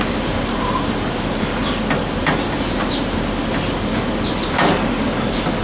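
Bone-in short rib pieces being tossed in flour by hand in a stainless steel bowl, knocking against the bowl in a few sharp clicks and taps. The loudest comes about four and a half seconds in, with another just before the end.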